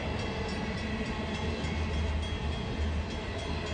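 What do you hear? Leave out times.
Freight train of tank cars rolling through a grade crossing, its rumble thinning as the last cars pass, while a Western-Cullen-Hayes mechanical crossing bell rings steadily in rapid strokes.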